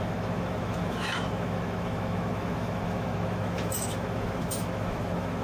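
A steady low kitchen hum with three light clicks and clinks spread through it, like dishes being set down; one falls as a plate is put on a steel bowl beside the stove.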